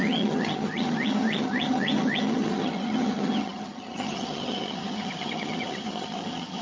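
A songbird singing: a run of about nine rising whistled notes, roughly three a second, over a faint low rumble, then a short fast trill about five seconds in.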